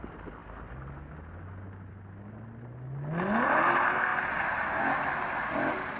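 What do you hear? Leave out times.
BMW M3 engine running at low revs.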